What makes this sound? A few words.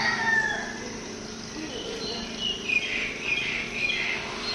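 rooster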